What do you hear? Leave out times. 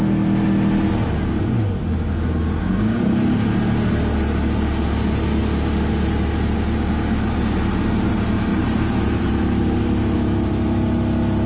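Engine and propeller of an Ekolot Kr-030 Topaz ultralight, a four-cylinder Rotax 912, droning steadily in cruise flight, heard from inside the cockpit.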